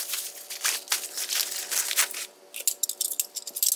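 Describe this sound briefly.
Camping gear being packed: fabric and plastic bags rustle and crinkle, with short ripping sounds.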